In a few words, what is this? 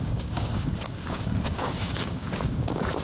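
footsteps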